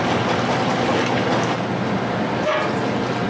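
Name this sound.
pouring liquid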